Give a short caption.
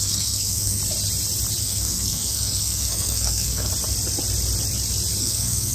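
Dense, steady high-pitched shrilling of a chorus of summer insects, with a faint low rumble beneath.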